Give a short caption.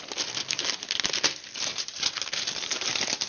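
Clear plastic cover film on a diamond painting canvas crinkling as it is peeled back from the glued surface and smoothed flat by hand.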